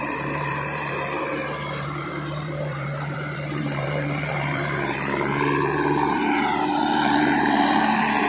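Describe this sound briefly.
Trakstar 545 tractor's four-cylinder diesel engine running steadily under load while its rotavator churns wet paddy mud. It grows louder as the tractor comes close.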